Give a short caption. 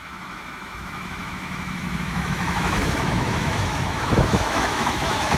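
NSW TrainLink Xplorer diesel railcar set running through the station without stopping. Its engine drone and rushing air grow steadily louder as it comes up and passes close by.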